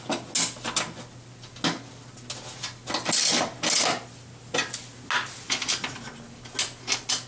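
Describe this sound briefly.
Irregular metallic clicks and clanks from a ratchet wrench on bolts and the sheet-steel case and covers of a Toyota Prius hybrid battery pack being handled.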